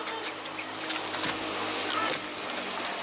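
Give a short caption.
Steady, high-pitched chorus of insects shrilling without a break, with a few scattered clicks and short chirps over it.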